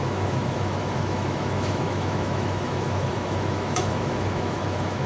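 Steady low hiss with a faint hum from a karahi of sugar syrup simmering on a low gas flame, broken by one sharp click about four seconds in.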